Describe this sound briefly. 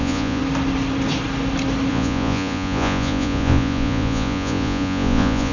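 A steady low hum with faint, irregular clicks scattered over it.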